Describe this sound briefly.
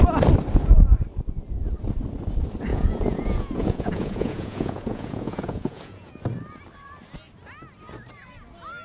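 A sled sliding down a snowy slope, with rushing wind on the microphone.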